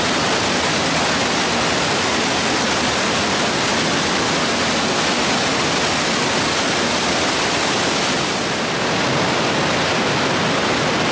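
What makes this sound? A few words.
rushing water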